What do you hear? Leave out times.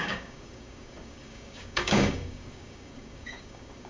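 Microwave oven being loaded and set.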